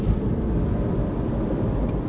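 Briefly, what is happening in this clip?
A car driving along a road, heard from inside.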